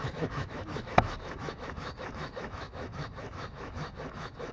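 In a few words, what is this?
hand saw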